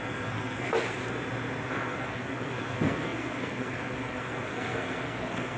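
Steady low background noise with a short knock about half a second in and a fainter one about two and a half seconds in.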